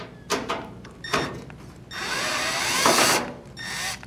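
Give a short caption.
Power screwdriver backing the screws out of a dryer's sheet-metal front panel: a few short bursts.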